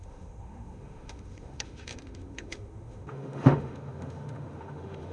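Light scattered clicks and taps of a spinning rod and reel being handled, then two sharp knocks nearly two seconds apart, the first the loudest.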